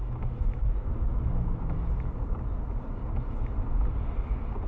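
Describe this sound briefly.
Steady driving noise heard inside a car's cabin: a low rumble of tyres on a wet road, with engine and wind noise.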